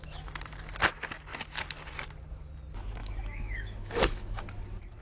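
Paper mailer envelope torn and handled, with scattered crackles and rustles. Then scissors cut through a cardboard-and-plastic blister pack, with one loud snip about four seconds in.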